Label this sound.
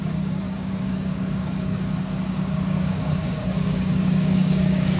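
vehicle engine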